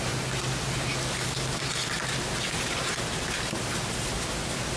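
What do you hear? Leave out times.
Playing cards clicking and snapping softly as a deck is cut, split into packets and put back together in the Olivine cardistry flourish.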